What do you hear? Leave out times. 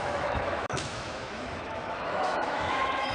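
Indoor volleyball play echoing in a gym: the ball being struck again and again.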